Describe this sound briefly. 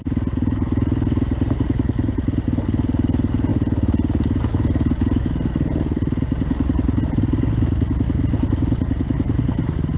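Dirt bike engine under way on a trail.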